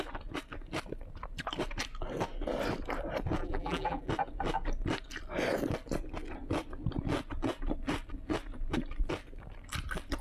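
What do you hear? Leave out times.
Close-miked chewing and crunching of a spicy shrimp dish: a dense run of quick wet mouth clicks and crunches, picked up by a clip-on microphone at the collar.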